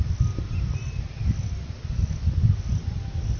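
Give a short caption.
Outdoor ambience.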